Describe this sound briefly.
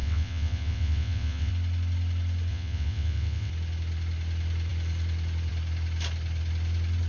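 Mini convertible's four-cylinder petrol engine idling steadily while the car stands still.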